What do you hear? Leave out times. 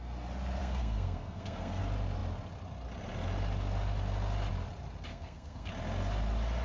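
Off-road vehicle's engine revving in about five surges and easing between them while the vehicle creeps through a cut in packed snow under load.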